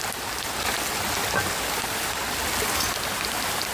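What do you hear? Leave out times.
Steak and hash browns sizzling in rendered beef fat in a pan over a wood stove, a steady hiss with scattered small pops and crackles.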